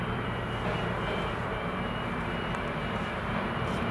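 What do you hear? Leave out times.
Steady low mechanical drone from the ro-pax ferry Mecklenburg-Vorpommern's machinery as it lies at the berth.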